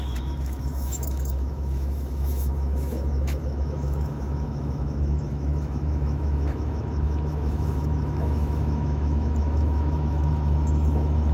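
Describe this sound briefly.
Low, steady rumble of a motor vehicle engine running.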